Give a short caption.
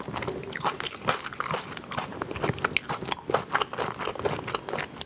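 Close-miked chewing of spicy kimchi pasta with thick fettuccine noodles and kimchi: a dense run of small, sharp mouth clicks.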